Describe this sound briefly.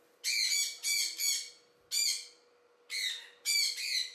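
White cockatoo screeching over and over.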